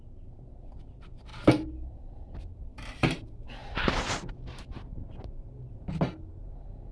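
Handling noises from cleaning a porcupinefish on a cutting board: a few sharp knocks, the loudest about one and a half seconds in, and a short scraping rustle in the middle as the meat is worked out of the spiny skin.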